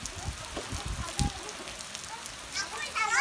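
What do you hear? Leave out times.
Steady rain falling on a swimming pool and its wet paved deck, an even hiss, with a few low thumps on the microphone.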